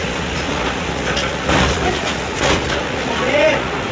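Interior of a Mercedes-Benz city bus standing at a stop, its idling engine giving a steady low hum. Two sharp knocks land a little under a second apart, just before the middle.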